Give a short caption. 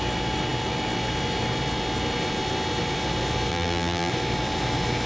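Tool and cutter grinder running, its abrasive wheel grinding down a spinning rod of semi-fired alumina bisque ceramic, with a vacuum dust collector drawing off the dust.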